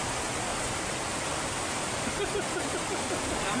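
Steady rushing of running water, with a short burst of a man's laughter about two and a half seconds in.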